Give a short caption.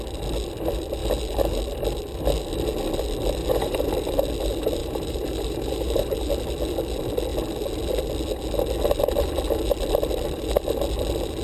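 Road bike riding uphill on asphalt, heard through a handlebar-mounted camera: a steady rumble and rattle of tyre and road vibration carried up through the bars.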